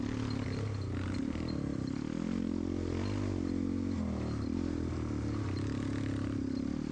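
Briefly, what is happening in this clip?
Trail motorcycle engine running under load, its pitch rising and falling repeatedly as the throttle is opened and closed.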